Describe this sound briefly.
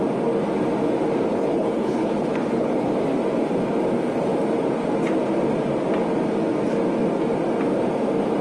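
A steady, even rushing roar of shop noise.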